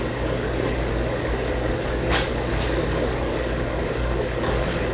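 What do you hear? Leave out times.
Steady mechanical hum with a constant whooshing noise, and a few light clicks.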